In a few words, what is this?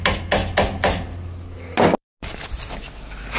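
sandpaper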